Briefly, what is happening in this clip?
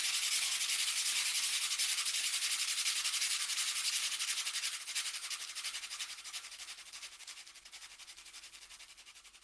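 A man imitating a steam locomotive pulling away, with his mouth and breath.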